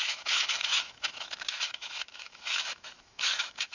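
A Square-1 puzzle being turned quickly through its parity algorithm. Its plastic layers scrape and clatter in quick bursts as the top and bottom turn and the middle slices, with a few sharp clicks.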